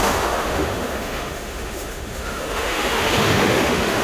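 Small waves breaking and washing up a shingle beach. One surge fades at the start, and another builds about three seconds in.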